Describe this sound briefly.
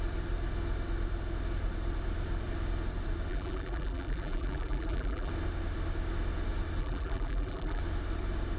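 Light aircraft's engine and propeller droning steadily, heard from inside the cabin in level cruise, with no change in pitch.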